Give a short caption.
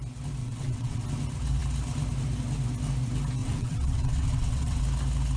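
Small-block Chevy 350 V8 in a 1936 Chevrolet coupe hot rod, idling steadily through short side exhaust pipes with a low rumble. The level shifts slightly a few times.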